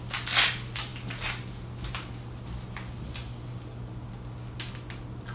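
Velcro on a Lotus Ball treat-dispensing toy rips loudly as the ball is pulled apart, one short burst just under half a second in. It is followed by a few faint taps over a low steady hum.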